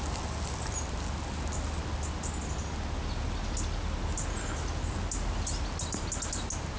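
Small birds giving short, high chirps, scattered at first and then several in quick succession near the end, over a low steady rumble.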